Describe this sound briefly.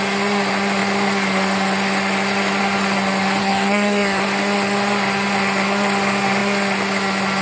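Electric blender motor running steadily, grinding fresh coconut with coconut water, coconut milk and milk powder into a paste.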